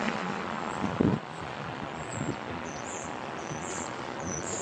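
Wind on the microphone over a faint distant rumble of an approaching train, with a gust thumping on the microphone about a second in. From about three seconds in, a small bird chirps short two-part notes about once a second.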